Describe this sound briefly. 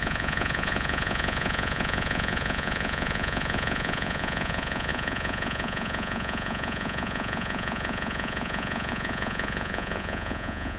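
Fiat Ducato 2.8 turbodiesel (8140.43) four-cylinder engine idling steadily with an even pulse, its oil filler cap off.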